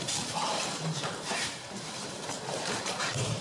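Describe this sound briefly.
Indistinct overlapping voices and movement of a group practising karate on mats.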